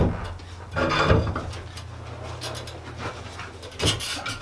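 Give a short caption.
Hot steel rod being bent into a coil around a bar held in a vise, levered round with a steel tube. The metal scrapes and grates in irregular bursts, with a few brief squeaks.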